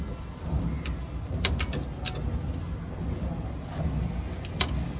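A few sharp metallic clicks as a socket wrench is worked on the bolts of a Piaggio Ape's clutch assembly, over a steady low rumble.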